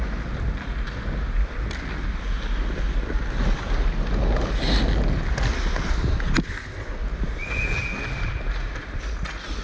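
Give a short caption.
Wind buffeting a helmet-mounted GoPro's microphone as a hockey player skates, a steady low rumble with skates scraping the ice.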